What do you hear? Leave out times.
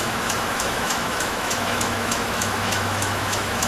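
Smiths mechanical stopclock running, with rapid, even ticking over a faint low hum.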